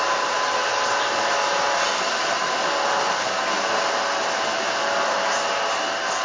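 Passenger train running, heard from inside the carriage: a steady rolling noise with a high whine held through it.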